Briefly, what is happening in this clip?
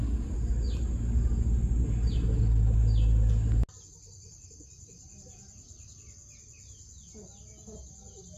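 Forest ambience in several cuts: a steady high insect drone with scattered clicks.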